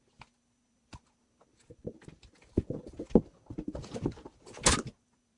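Kitten scrambling inside a sheet-metal heating duct: irregular scrabbling and clattering knocks on the metal, two faint clicks first, then a busy run that is loudest just before it stops.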